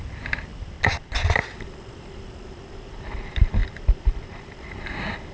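Handling noise aboard a small fishing boat: a sharp knock about half a second in, a short clatter after it, then a few dull thumps and a rustle, over a faint steady hum from the bow-mounted electric trolling motor.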